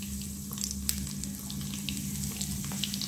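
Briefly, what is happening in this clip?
Batter-coated chicken pieces deep-frying in hot oil in a small iron kadai, sizzling with many small scattered pops and crackles over a steady low hum.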